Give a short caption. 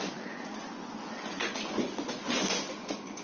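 Utility knife slicing through packing tape along the seam of a cardboard box: scratchy, crackling cuts with a few sharper scrapes.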